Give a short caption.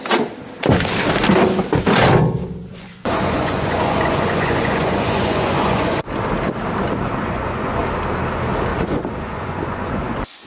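Old pickup truck's door handled and shut with a few clicks and knocks.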